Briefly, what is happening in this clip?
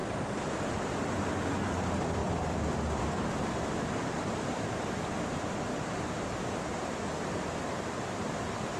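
River water rushing over low rock ledges in a small cascade: a steady, even rush of white water.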